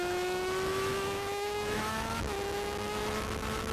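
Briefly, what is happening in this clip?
Racing sportbike engine running hard at high revs, heard from an onboard camera with heavy wind rush.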